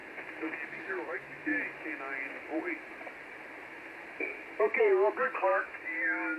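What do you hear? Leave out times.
Single-sideband voice received on the 40-metre amateur band through a transceiver's speaker: narrow, tinny speech under band noise.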